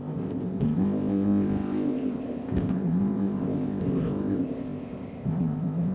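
Honda S2000's 2.2-litre four-cylinder engine and Mugen cat-back exhaust, heard from inside the cabin, accelerating hard through the gears. The revs climb, fall at an upshift about two and a half seconds in, climb again, and fall at a second shift about four and a half seconds in.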